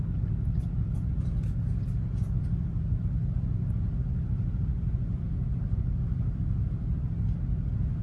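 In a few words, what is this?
ship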